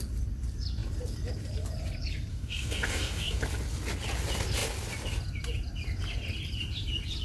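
Rustling of brush and leaves, loudest about three to five seconds in, with birds chirping in short high calls, over a steady low rumble.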